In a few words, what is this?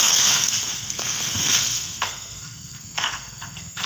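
palm fronds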